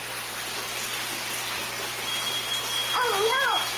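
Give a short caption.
Indoor children's play-area ambience.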